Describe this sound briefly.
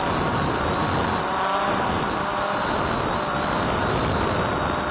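Voyager 3 quadcopter's electric motors and propellers running, heard from on board: a steady high whine over rushing noise, with lower tones that waver up and down as the motor speeds change.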